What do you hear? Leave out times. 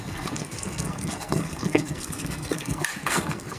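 Coconut milk boiling in a pot: a steady bubbling with scattered small pops.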